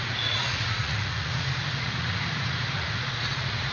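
Low, steady engine rumble of a motor vehicle, growing a little stronger about half a second in and easing off near the end.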